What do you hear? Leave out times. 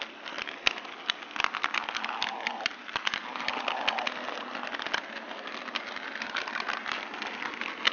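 HO scale model train rolling along its track, picked up by a small camera riding on a flatcar.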